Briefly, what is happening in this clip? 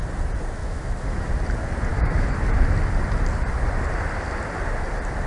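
Gusting wind in a snowstorm buffeting the microphone: a loud, low rumbling rush that swells and eases in gusts.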